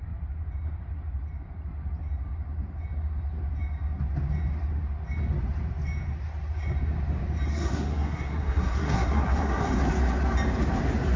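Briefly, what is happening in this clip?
A loaded coal train led by diesel locomotives approaches.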